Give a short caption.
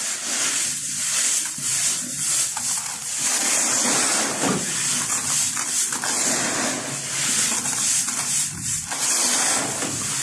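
Hands crumbling and dropping handfuls of dry, gritty dirt in a container: a crunching, sifting rustle of soil grains that swells and fades in irregular surges.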